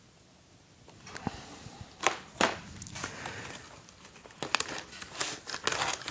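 Rummaging in a cardboard box of packed graded comics: rustling and crinkling with several sharp clicks and knocks. It starts about a second in, after a quiet start.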